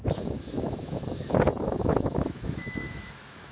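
Wind buffeting the microphone with handling noise, then two steady high beeps about half a second each, starting about two and a half seconds in, from the 2018 Kia Stinger GT's power liftgate alert as the hatch begins to close.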